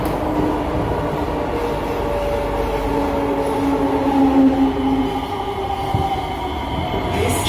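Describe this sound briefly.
SMRT C151A metro train running, heard from inside the carriage: a steady rumble of wheels on track with several humming motor tones that drift slightly in pitch.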